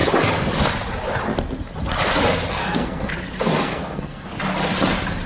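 Water splashing and sloshing in repeated bursts as a swimmer in the river turns a capsized inflatable kayak upright and pushes it around.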